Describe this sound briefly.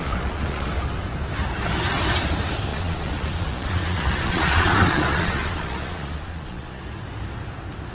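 Ocean surf: a steady rumble of breaking waves with wind buffeting the microphone, and several hissing rushes of water washing up the sand.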